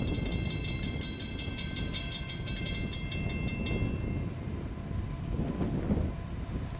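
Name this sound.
crossing bell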